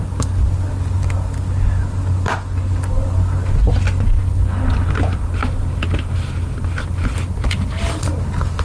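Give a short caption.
Plastic Blu-ray case being handled: scattered light clicks and taps.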